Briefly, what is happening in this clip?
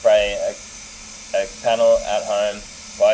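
A person talking steadily throughout, over a faint steady hiss.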